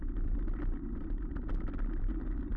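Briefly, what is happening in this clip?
Mountain bike ridden fast over a dirt forest track: a steady loud rumble of wind on the microphone and tyres on the ground, with frequent clicks and rattles from the bike over bumps.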